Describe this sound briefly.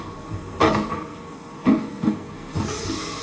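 Kitchen clatter: five sharp knocks of pots, pans or cupboard doors being handled at the sink and counter.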